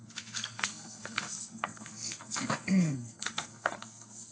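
Rustling and light knocks of a hardcover picture book being handled and its pages turned, with a short falling voice-like sound about two and a half seconds in.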